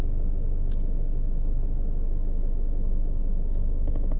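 Steady low hum inside a car, with a faint click about a second in and a few more near the end.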